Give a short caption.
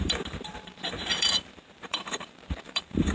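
Light metal clicks, clinks and soft knocks as a snowmobile carburetor is handled and its jets and screws are fingered, in short scattered bursts.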